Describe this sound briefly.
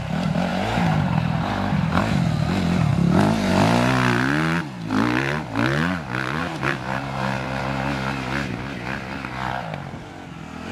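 Suzuki RM-Z250's single-cylinder four-stroke motocross engine revving hard and backing off again and again, its pitch climbing and falling as the rider accelerates and shuts off around the track.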